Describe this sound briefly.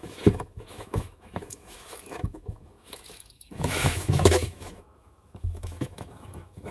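Hand-tightening the plastic nut of a hot-water supply line onto a faucet's brass shank under a sink: irregular scraping, rubbing and small clicks.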